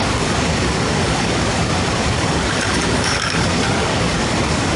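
Steady rush of a gushing stream and river, with a brief cluster of clicks about halfway through.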